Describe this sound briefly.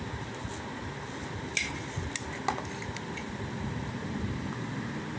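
A perforated metal serving spoon scrapes and clinks against a frying pan and a plate as chicken pieces are served. The sharp clinks come at irregular intervals.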